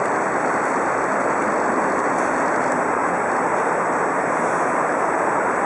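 Steady rushing outdoor noise with no separate events, the ambience over the flooded river, with a faint steady high tone above it.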